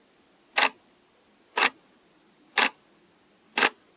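Clock ticking faintly and steadily, one tick each second, with silence between the ticks.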